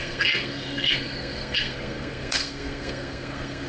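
A man laughing in four short, high-pitched, wheezing bursts, then a single sharp click about two and a half seconds in.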